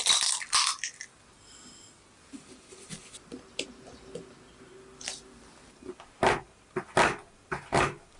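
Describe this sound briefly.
A knife chopping through a bar of dark chocolate on a cutting board.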